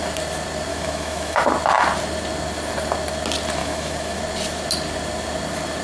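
A few light clicks and clinks of lace bobbins and pins being handled on a bobbin-lace pillow while pairs are hooked onto pins. The loudest pair comes about one and a half seconds in, with scattered softer ones after, over a faint steady hum.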